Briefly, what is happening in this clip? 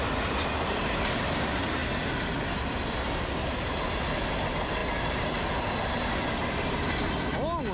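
Freight train cars rolling past close by: a loud, steady rumble and clatter of steel wheels on the rails.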